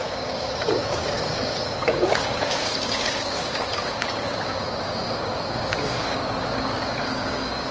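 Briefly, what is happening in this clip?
Water trickling and lapping at the water's edge, with a few light knocks and a steady high-pitched tone underneath.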